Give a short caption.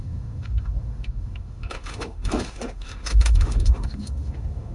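Car driving along a town street: steady low rumble of road and engine noise with small clicks and rattles.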